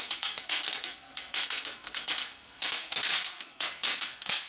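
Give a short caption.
A small spark-spraying firework crackling with rapid, irregular sharp pops.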